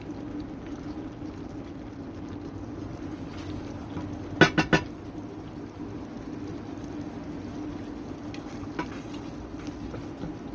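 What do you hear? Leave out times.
Chicken heart and gizzard stew simmering in a pot with a steady bubbling hiss while a wooden spoon stirs it, scraping and clicking against the pot.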